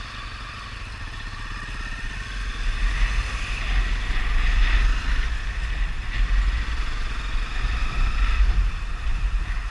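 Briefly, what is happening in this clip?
Honda 250 single-cylinder motorcycle on the move, its engine pitch rising and falling with throttle and gear changes over a steady low rumble.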